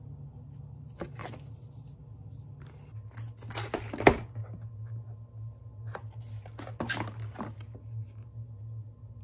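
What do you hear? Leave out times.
Cardboard cosmetic boxes being opened and handled: paper tearing and rustling, with taps and clicks of plastic compact and palette cases, over a steady low hum.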